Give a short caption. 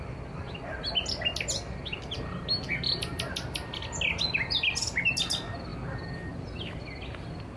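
Nightingale singing in separate phrases of rapid repeated notes and trills with pauses between them.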